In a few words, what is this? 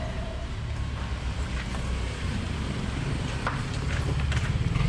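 vehicle engine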